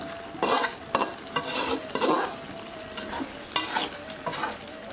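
Metal spatula stirring and scraping chicken in a thick green chili sauce around a wok, in irregular strokes, over a steady sizzle of the simmering sauce.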